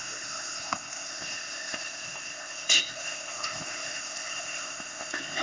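Doughnuts deep-frying in hot oil in a pot, with a steady sizzle. A metal skimmer clicks against the pot a few times, sharpest about two and a half seconds in.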